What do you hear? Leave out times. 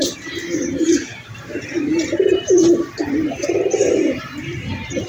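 Domestic pigeons cooing: low repeated coos from several birds, following close on one another with hardly a pause.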